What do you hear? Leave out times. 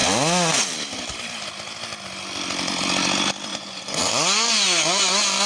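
Husqvarna 560 XP two-stroke chainsaw cutting through fallen trunks.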